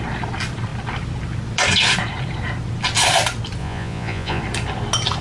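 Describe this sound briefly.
Instant noodles being slurped and chewed close to the microphone, with chopsticks clinking on the bowl.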